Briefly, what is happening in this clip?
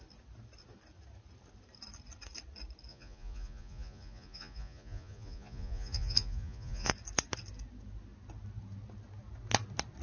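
Guinea pigs chewing dry feed pellets and oat grains from a ceramic dish: a faint run of small crisp crunches and clicks.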